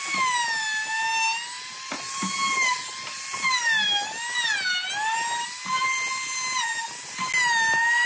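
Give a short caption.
An angle grinder with a sanding drum sands a wooden leg with a steady gritty hiss.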